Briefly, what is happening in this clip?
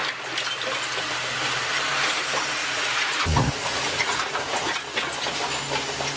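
Micro switch automatic assembly machine running: a steady hiss with dense, rapid clicking of its mechanisms.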